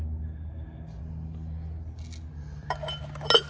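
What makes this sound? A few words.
metal parts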